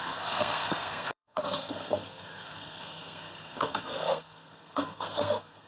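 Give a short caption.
A steel slotted spatula scraping and knocking against a kadai as flaked fish is stirred and fried, over a soft sizzle.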